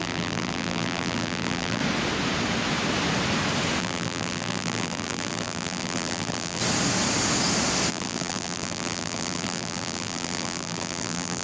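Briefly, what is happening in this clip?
Steady rushing of the Niagara River's water.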